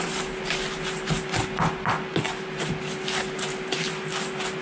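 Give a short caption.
Plastic spatula stirring a dry, crumbly flour-and-seed mixture in a stainless steel bowl.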